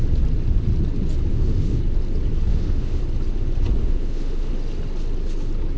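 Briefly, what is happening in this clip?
Steady wind buffeting the microphone over open sea, with waves washing around a small boat.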